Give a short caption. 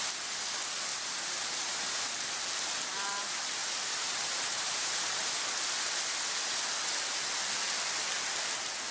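Heavy tropical rain pouring down onto trees and a flooding street, a loud, steady hiss.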